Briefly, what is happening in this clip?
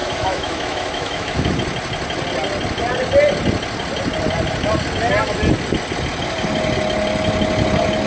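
A mobile crane truck's diesel engine idling steadily, with a few brief voices.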